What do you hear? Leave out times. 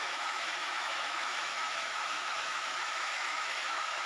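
A hose spray nozzle jets water onto a screen-printing screen to wash out the exposed emulsion.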